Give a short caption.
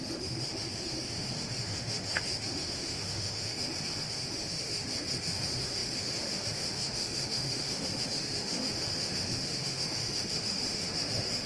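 Cicadas singing in the trees: one continuous high, shrill buzzing chorus, over a low steady rumble.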